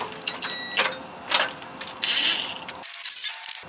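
Scattered light metal clicks and clinks of tool work on a vehicle's front suspension, with a short high-pitched rattle about three seconds in.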